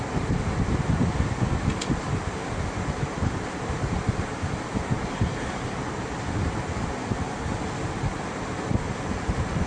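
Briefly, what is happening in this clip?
Steady machine-like room noise, the kind a fan or air conditioner makes.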